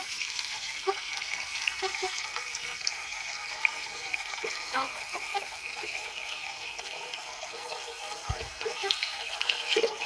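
Water pouring from a garden hose into a metal bowl of water, a steady splashing trickle.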